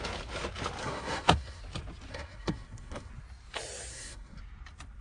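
Plastic interior trim being handled and pried: scattered light clicks and knocks, one sharper click about one and a half seconds in, and a short scrape near four seconds, over a steady low rumble.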